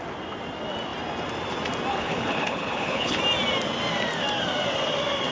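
Electric longboard rolling over asphalt as it approaches: a hiss from the wheels that grows louder, with the drive motor's high whine that sinks gradually in pitch as the board slows.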